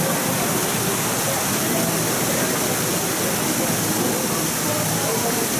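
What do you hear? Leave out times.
Steady splashing and falling water from a decorative fountain: small water jets and a thin waterfall running down an artificial rock wall into a pool. Voices chatter faintly in the background.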